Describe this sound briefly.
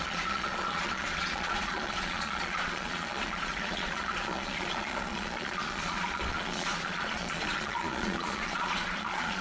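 Fish frying in oil in a lidded pan, a steady sizzle, with a steady low hum under it.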